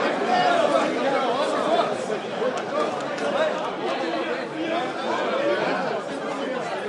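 Crowd chatter: many people talking at once in overlapping voices as they greet one another.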